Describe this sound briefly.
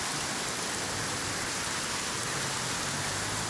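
Steady heavy rain hissing.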